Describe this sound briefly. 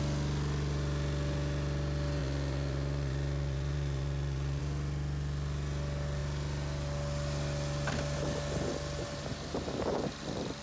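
GMC C7500 bucket truck's engine running steadily at idle.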